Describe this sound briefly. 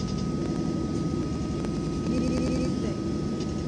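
Steady low rumble of jet airliner cabin noise as the plane rolls along the runway after landing, heard from inside the cabin, with a thin steady whine running through it.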